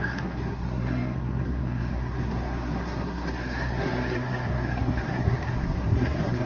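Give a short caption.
A JCB 15C-1 mini excavator's diesel engine running as the machine tracks across gravel.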